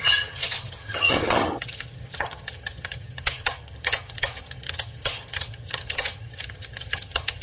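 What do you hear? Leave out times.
Wood fire crackling in a woodstove: a rapid, irregular run of sharp clicks and pops.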